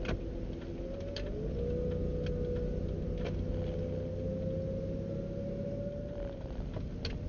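A car's engine and drivetrain heard from inside the cabin at low speed: a low hum with a thin steady whine that steps up about one and a half seconds in and slowly rises in pitch, and a few scattered light ticks and rattles.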